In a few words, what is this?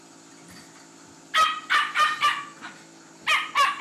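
dog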